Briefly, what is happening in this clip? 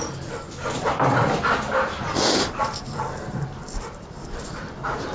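Two dogs play-fighting, with dog vocal sounds and scuffling on a hard stone floor.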